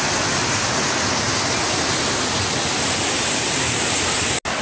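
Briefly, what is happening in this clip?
Steady rush of water from small waterfalls and cascades pouring over rocks into pools.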